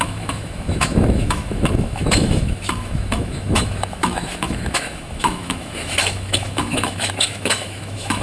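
A small ball being rallied with knuckle rackets: an irregular run of sharp knocks as the ball is struck by the hand-worn rackets, hits a concrete wall and bounces on the concrete court.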